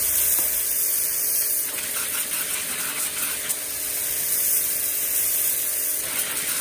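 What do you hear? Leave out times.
Yamasu mini pressure washer running steadily, its motor and pump humming under the hiss of the water jet spraying onto a motorcycle.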